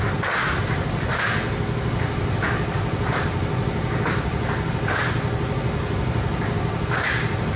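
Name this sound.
clip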